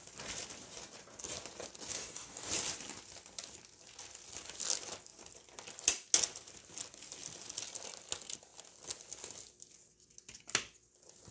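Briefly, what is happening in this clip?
Irregular crinkling and rustling of things being handled, with a few sharp knocks.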